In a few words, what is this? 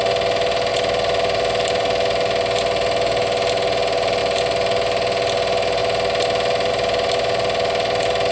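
machine hum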